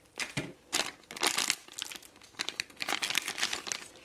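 Foil blind-bag packet crinkling and tearing as it is opened by hand, a run of irregular crackles.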